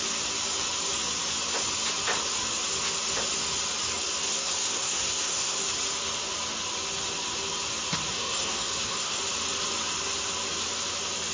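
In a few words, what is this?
crane engine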